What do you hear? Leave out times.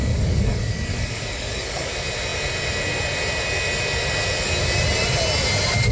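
Jet engine of a jet-powered semi truck running in place with a steady high turbine whine over a heavy low roar.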